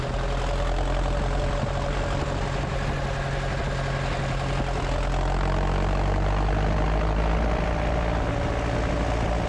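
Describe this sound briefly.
New Holland T5050 tractor's four-cylinder turbo diesel engine running under way, heard close to its upright exhaust stack.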